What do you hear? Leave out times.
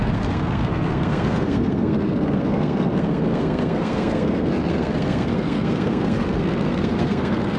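Air rushing past a camera on a glider during its winch launch and climb.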